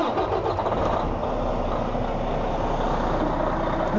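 Detroit DD13 inline-six diesel in a truck, running steadily at idle, with a few sharp clicks in the first second or so.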